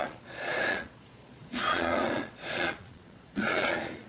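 A man breathing hard in time with his reps, sharp breaths in and out one after another with short pauses between them. This is the effort of bending a steel power-spring bar.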